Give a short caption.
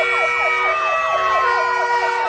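Several emergency vehicle sirens from a police car and a column of fire engines sounding at once: fast yelping sweeps and slower rising and falling wails overlap, with a few steady tones under them.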